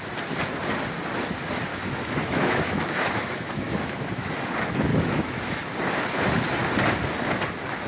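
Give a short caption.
Thunderstorm with heavy rain and strong wind gusts thrashing the trees.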